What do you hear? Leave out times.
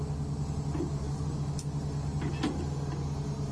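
Caterpillar 336D2 excavator's diesel engine running steadily as the boom and bucket are worked, with a faint high whine that wavers in pitch and occasional short knocks.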